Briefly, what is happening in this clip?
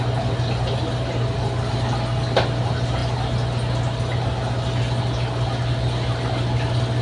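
Goldfish tank's pump and aeration running steadily: a constant low hum with water bubbling and trickling.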